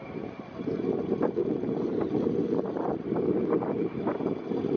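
Rumbling rush of wind on the microphone and the ferry's engines on the open deck of the moving Lake Express high-speed car ferry, getting louder about half a second in.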